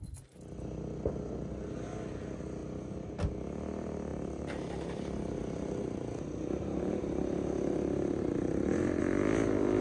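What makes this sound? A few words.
vehicle engine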